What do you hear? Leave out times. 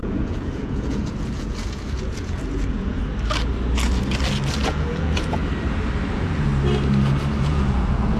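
Scattered clicks, taps and light scrapes of hands handling things close to the microphone, over a steady low rumble of street traffic.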